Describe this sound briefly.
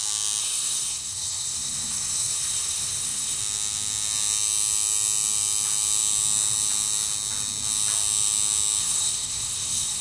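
Tattoo machine buzzing steadily as its needle works colour into skin, with a few brief dips in the buzz.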